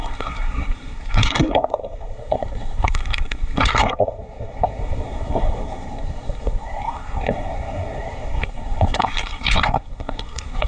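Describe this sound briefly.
Water gurgling and sloshing around a camera moved underwater through a flooded boat cabin, with repeated sharp knocks and bumps from the camera being handled and touching the boat.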